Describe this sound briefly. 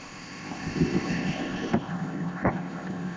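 Underwater sound on a scuba dive: a steady crackling hiss.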